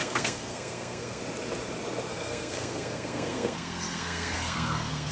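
Road traffic: a vehicle engine running with a steady low hum, and a couple of sharp clicks just after the start.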